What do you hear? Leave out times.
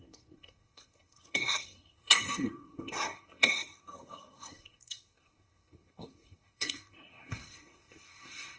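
Metal spoon clinking and scraping against a ceramic bowl.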